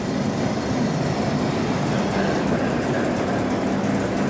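Inland ship's inline multi-cylinder diesel main engine running steadily and loud, on a test run after an oil change to check for leaks.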